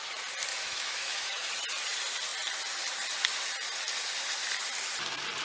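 A steady, even hiss with a few faint ticks. About four and a half seconds in, a low steady hum with several tones comes in.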